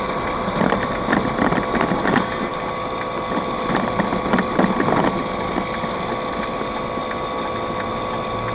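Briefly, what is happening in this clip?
Steady road and engine noise inside a moving car at highway speed, with a constant hum and a few brief knocks from bumps in the road.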